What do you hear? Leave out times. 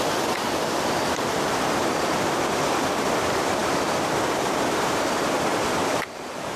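Steady rush of flowing river water.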